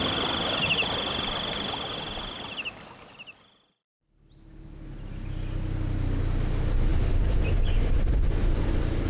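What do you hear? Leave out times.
Outdoor ambience.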